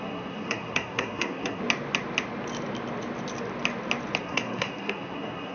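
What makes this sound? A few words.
utensil taps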